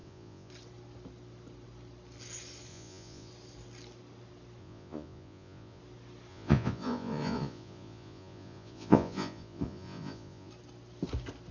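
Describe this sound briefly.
Kitchen knife slicing soaked shiitake mushrooms into thin strips on a plastic cutting board.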